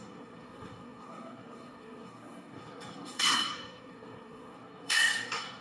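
Two sharp metallic clanks with a short ring, about a second and a half apart, from metal kitchenware such as a pan and spatula being knocked or set down, over a steady low hum.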